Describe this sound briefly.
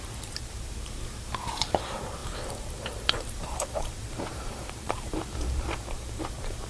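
Close-miked chewing and biting of a crumbly cookie pie, with many small sharp crunches and crackles coming in quick succession.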